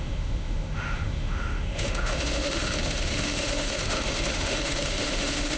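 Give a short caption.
Industrial single-needle lockstitch sewing machine stitching a band collar onto a garment's neckline.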